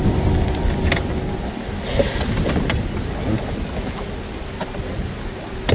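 Wind rumbling on the microphone aboard a bass boat, with a few light knocks on the boat, the loudest one near the end.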